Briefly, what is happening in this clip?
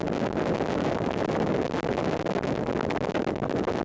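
Car driving over a sandy desert track, a steady rumble of engine and tyre noise mixed with wind buffeting the microphone.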